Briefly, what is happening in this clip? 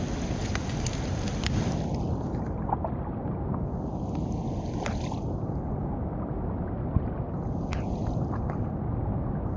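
Steady rain falling on the river shallows and the bank, with a constant patter and many small drop ticks and splashes.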